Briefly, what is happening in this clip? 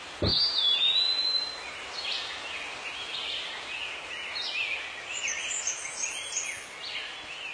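Songbirds singing outdoors, a busy mix of short chirps and trills.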